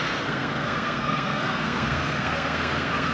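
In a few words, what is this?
truck engine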